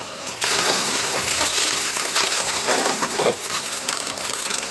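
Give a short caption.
Continuous busy clicking and clinking of small hard objects being handled.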